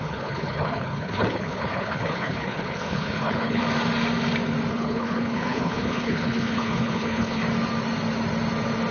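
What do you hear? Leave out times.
Diesel engines of JCB backhoe loaders running during a heavy recovery job.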